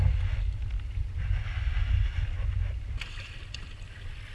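Water lapping and sloshing against a kayak's hull, coming and going in a few brief patches, over a steady low rumble of wind on the microphone.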